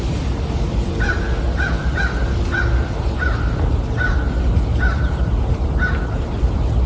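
A bird calling in a run of about seven short, evenly spaced calls, roughly one every two-thirds of a second, starting about a second in. A steady low rumble underneath.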